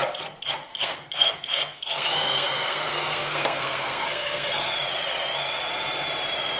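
Cordless drill boring into wood with a long spade bit. It goes in about five short bursts over the first two seconds, then runs on steadily under load with a high whine.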